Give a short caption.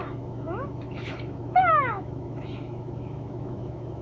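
A few short, high-pitched meow-like calls that glide in pitch.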